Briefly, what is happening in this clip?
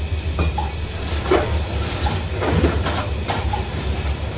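Single-door refrigerator being opened and rummaged through: scattered light clicks and knocks of the door and the things inside being moved.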